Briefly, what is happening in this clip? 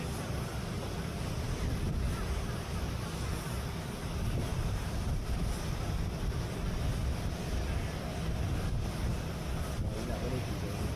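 Steady airport apron noise beside a parked airliner: a continuous low rumble and hiss, with wind buffeting the microphone.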